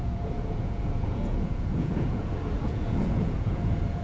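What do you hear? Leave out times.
Seoul subway train running: a steady low rumble with a constant high tone over it.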